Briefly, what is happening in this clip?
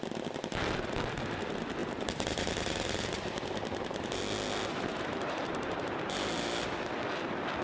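Heavy automatic gunfire, dense and continuous.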